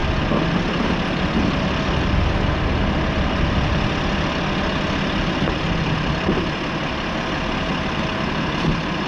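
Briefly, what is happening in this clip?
A vehicle engine idling steadily under a faint hiss, with a few short knocks scattered through.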